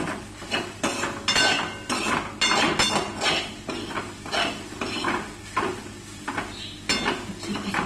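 Metal spatula stirring soybean chunks and sprouted moong in a pan, scraping and clinking against it in irregular strokes, a few each second.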